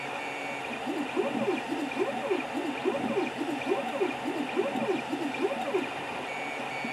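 Creality CR10 3D printer running at an 800% speed setting: its stepper motors whine in quick rising and falling pitches, several a second, as the print head darts back and forth laying down infill. Under them runs the steady hiss of the hotend cooling fan.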